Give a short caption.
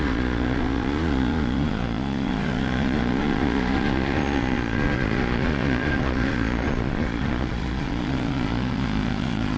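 Bajaj Pulsar NS200's single-cylinder engine pulling hard uphill, heard from the rider's seat. The revs rise and fall with throttle and gear changes.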